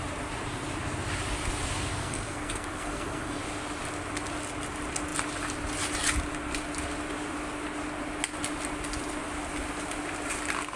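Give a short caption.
Plastic mailer bag and taped brown paper wrapping crinkling and rustling as a small parcel is unwrapped by hand.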